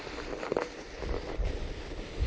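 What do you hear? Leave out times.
Wind buffeting the microphone over the running noise of a fat bike rolling along a snowy trail.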